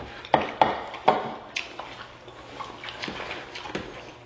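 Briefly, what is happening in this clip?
Tableware clinking and scraping at the table: spoons knocking and scraping against ceramic plates, bowls and a stainless steel bowl in many short, irregular clicks. A faint steady low hum lies underneath.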